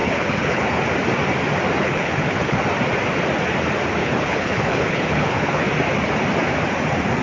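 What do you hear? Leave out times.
Muddy floodwater of a wadi in spate after heavy rain, rushing by in a steady, even roar of water.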